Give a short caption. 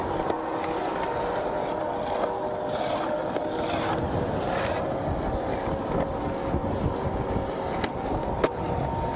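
Skateboard wheels rolling over pavement, with a few sharp clacks of the board striking the ground.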